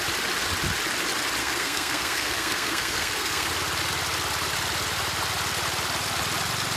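Muddy floodwater rushing over a concrete edge: a steady rush of water, with a low rumble joining about halfway through and a short thump near the end.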